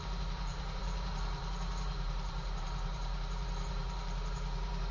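VAZ 2109 four-cylinder engine idling steadily with a deep, bassy drone, running slightly unevenly; the owners take a noise from it for worn alternator bearings.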